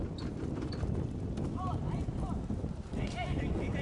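Futsal players' footsteps and ball touches on a rain-wet court, heard as scattered short clicks and knocks over a steady low rumble, with brief shouts from players about two seconds in and again just after three seconds.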